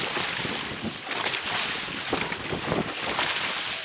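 Dragon boat paddles stroking through the water, with repeated splashes and rushing water, and wind buffeting the microphone.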